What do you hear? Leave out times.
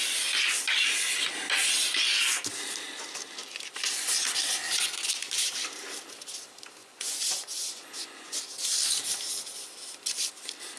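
A sheet of 100 gsm printed paper being folded by hand: the paper rustles and slides on a wooden tabletop as fingers rub the creases flat. The rustling comes in bursts.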